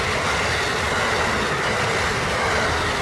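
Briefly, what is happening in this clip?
Amtrak diesel-hauled passenger train passing close by.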